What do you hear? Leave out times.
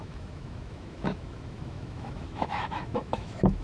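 Kitchen knife cutting on a wooden cutting board: a run of quick scraping strokes.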